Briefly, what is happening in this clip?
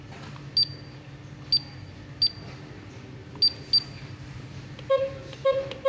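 Key-press beeps from an alarm system's keypads: short high beeps from a white wireless touch keypad, one per key, in small groups with pauses.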